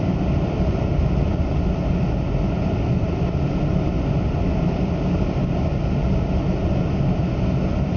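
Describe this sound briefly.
Steady in-cabin noise of a car driving over a snow-covered road: engine and tyre noise as a low rumble with an even hiss above it.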